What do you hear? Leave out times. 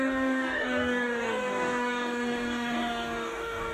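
Radio-controlled scale Jet Ranger-style model helicopter's engine running in flight with a steady whine.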